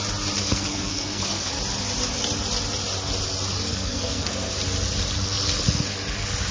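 Kobalt 16-inch 40-volt cordless electric push mower running with a steady motor hum, its blade cutting and mulching grass as it is pushed along.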